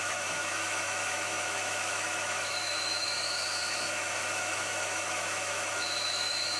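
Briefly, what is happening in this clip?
Bridgeport milling machine spindle running steadily with a 3/8 in end mill plunge-cutting a cast iron piston.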